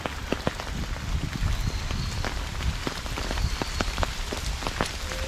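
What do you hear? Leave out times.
Steady rain, with many irregular sharp ticks of raindrops hitting an umbrella held overhead and a low rumble underneath.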